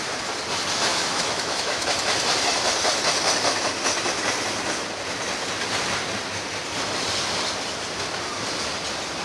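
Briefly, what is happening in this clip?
Double-stack intermodal container train's well cars rolling past close by, a steady rumble and clatter of steel wheels on rail.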